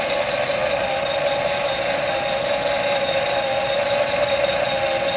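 Motorized fire tornado rig running, its electric motor run at 32 volts giving a steady whine over an even rush of noise from the spinning flame column.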